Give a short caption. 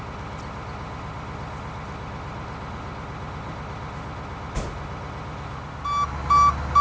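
International service truck reversing.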